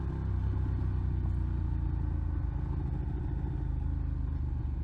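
Motorcycle engine running steadily while riding along at road speed, with a slight change in engine pitch about half a second in.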